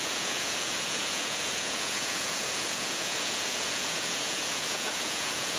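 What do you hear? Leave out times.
Steady, even rush of fast-flowing water from a mountain stream tumbling over rocks.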